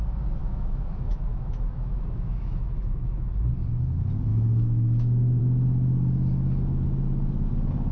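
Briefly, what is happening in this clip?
1984 Chevrolet K10 Scottsdale pickup truck's engine running with a steady low rumble.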